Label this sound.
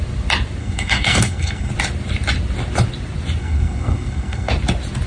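cards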